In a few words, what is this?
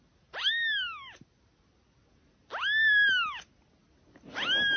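kitten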